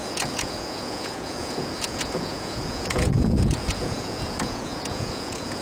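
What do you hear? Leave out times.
A steady high-pitched insect trill, typical of crickets, with intermittent clicks, rattles and a few dull knocks from copper magnet wire being hand-wound onto a stator coil on a hand-cranked winding jig.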